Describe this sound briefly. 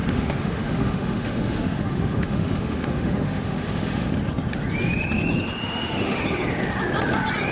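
Xootr kick scooter rolling over park pavement on its small wheels: a steady low rumble with a few sharp clicks.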